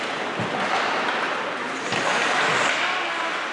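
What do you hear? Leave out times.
Ice hockey in play: skate blades scraping and carving the ice, with a few sharp knocks.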